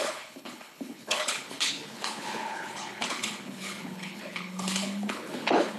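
A puppy's paws and claws skittering and scuffling on a wooden floor in short irregular taps as it pounces about. There is a louder thump about five and a half seconds in as it flops over onto the floor.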